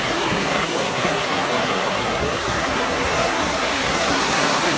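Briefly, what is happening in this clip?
Ocean surf washing onto a beach: a steady rushing of waves.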